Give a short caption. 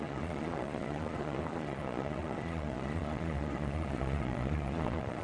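Steady low engine drone of a gut ship, a crane-equipped sand and gravel carrier, under way at slow speed.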